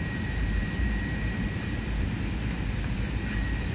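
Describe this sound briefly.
Cabin noise of a British Airways Airbus A318 climbing after takeoff, heard from a window seat: the steady rush and drone of its CFM International CFM56 turbofans.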